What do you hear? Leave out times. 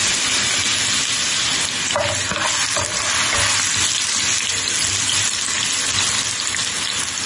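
Sliced onions sizzling steadily as they fry in hot oil in a pan, stirred with a spatula, with a few short scrapes of the spatula against the pan.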